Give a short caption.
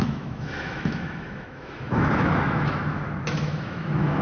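Footsteps and a metal briefcase set down on a concrete floor: a few sharp knocks over a low steady hum.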